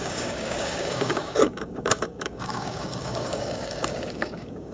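AHM HO-scale model trolley running on its track: a steady whir from its small electric motor and gearing, with a few sharp clicks about two seconds in.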